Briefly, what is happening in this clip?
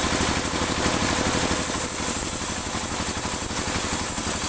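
Band sawmill running steadily while its blade rips a dry teak offcut into a 2 cm board, with a constant high hiss over the machine's drone.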